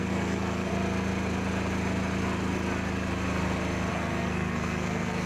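Small engine of an open passenger cart running steadily as it drives along, with a constant rattling chug.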